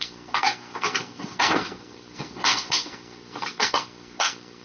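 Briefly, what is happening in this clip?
Irregular sharp clicks and plastic crackles: fingernail clippers snipping at a zip tie holding a doll inside its clear plastic packaging.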